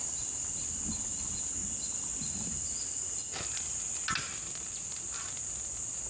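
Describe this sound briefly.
Steady high-pitched chorus of insects, crickets or cicadas, with scattered short knocks and clicks.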